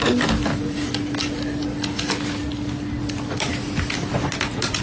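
Scissors cutting and handling a clear plastic toy package: a run of small, irregular clicks and crinkles, with one sharper click about two-thirds through. A faint steady hum sits underneath.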